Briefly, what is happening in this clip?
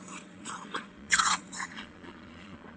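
Freezer frost crunching in rapid dense crackles.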